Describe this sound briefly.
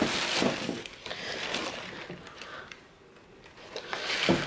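Tissue wrapping paper crinkling as it is pulled off a sneaker and pushed aside in a cardboard shoebox.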